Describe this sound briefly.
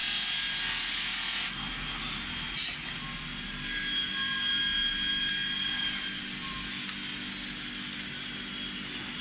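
CNC polishing machine running: a steady motor hum with its wheel hissing against metal dome caps as it mirror-polishes them.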